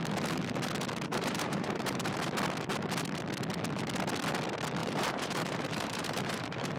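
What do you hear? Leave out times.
Hurricane wind buffeting the microphone in a loud, continuous rush full of gusts, with heavy storm surf breaking below it.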